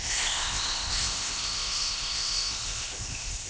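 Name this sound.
electric motor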